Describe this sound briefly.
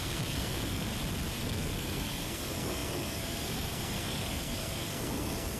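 Loud steady rushing hiss of wind and static on the onboard audio of a Mini Sky Walker FPV model plane in flight, with a faint steady whine underneath.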